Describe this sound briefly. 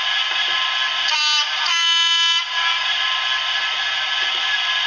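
Bachmann DCC sound decoder in a Class 66 model locomotive, playing the idle of the EMD two-stroke V12 diesel through the model's small speaker, thin with little bass.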